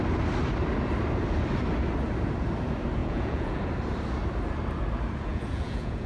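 Low rumble of a New York City subway train running through the station tunnel, slowly fading as it moves away.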